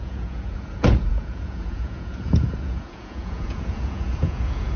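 Range Rover Sport engine idling, a steady low rumble heard from inside the cabin. A sharp thump comes about half a second in, and a softer knock follows about a second and a half later.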